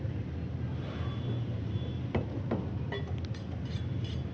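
Meat cleaver chopping raw chicken on a wooden log chopping block: two sharp chops about two and a half seconds in, then a few lighter knocks, over a steady low rumble.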